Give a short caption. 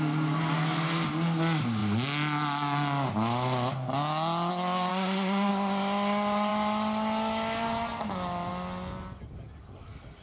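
Two small rally hatchbacks passing one after the other on a gravel stage, each engine revving hard, its pitch dipping sharply and climbing again several times as the driver lifts off and goes back on the throttle through the corner. Each car's sound cuts off suddenly.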